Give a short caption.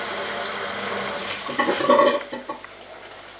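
Bosch Logixx WAS32461GB washing machine on a spin burst: the drum motor hums steadily while water swishes round the drum, held back by the waterlogged pillows in a water lock.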